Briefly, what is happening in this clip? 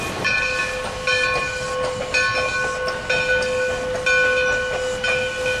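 Steam locomotive sounding its whistle in a series of sustained tones.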